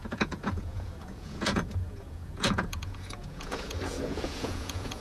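Clicks and two sharper knocks from a truck's rotary dashboard switch being turned and handled, over a low steady hum.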